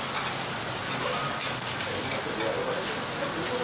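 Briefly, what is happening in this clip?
Steady sizzling on a hot teppanyaki griddle, with sharp metallic clinks of small stainless steel saucepans and a steel spatula.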